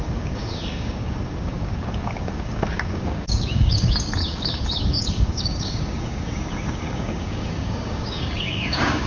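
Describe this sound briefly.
Riverside background with wild birds calling.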